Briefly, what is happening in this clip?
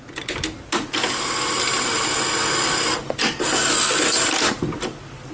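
Sony Betamax video recorder's tape mechanism at work. Front-panel buttons click.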